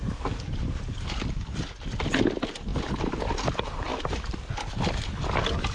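Mountain bike rattling and knocking as it rides over a rough, stony trail, with a steady rumble of tyre and trail noise under a dense run of irregular knocks.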